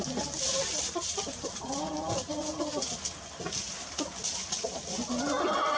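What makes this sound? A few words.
chicken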